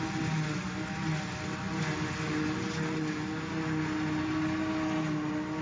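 Self-propelled forage harvester chopping grass and blowing it into a truck trailer running alongside: a loud, steady machine drone with several held tones over a constant rush, the truck's engine running with it.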